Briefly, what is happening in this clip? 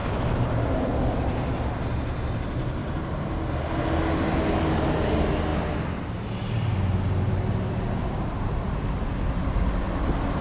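Heavy diesel trucks, loaded short-wood logging trucks among them, passing one after another in steady road traffic.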